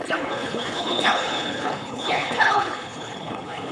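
A dog barking a few short times while running an agility course, echoing in a large hall, over a background murmur.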